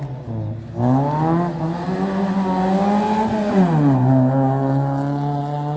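A car engine revving under acceleration. Its pitch climbs for about three seconds, drops sharply about four seconds in, and then holds a steady lower note.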